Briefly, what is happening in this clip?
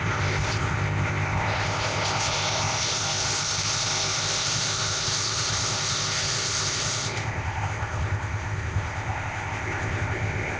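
Bench polishing motor running with a steady hum, while a drill-spun nickel-headed copper rivet is pressed against its abrasive sanding drum in several spells of high-pitched grinding hiss, sanding the head down in diameter.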